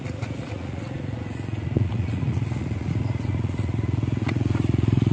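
A steady low engine hum that grows louder from about one and a half seconds in, with a few faint sharp clicks.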